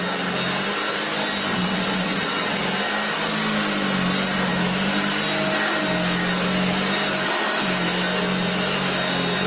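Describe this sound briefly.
Early plastic-hooded Hoover Junior 1436 upright vacuum cleaner running steadily.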